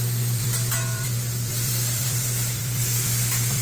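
Chopped meat and vegetables sizzling on a hibachi teppanyaki griddle as the chef turns them with metal spatulas, over a loud steady low hum. A spatula clinks with a short ring about a second in, and ticks lightly near the end.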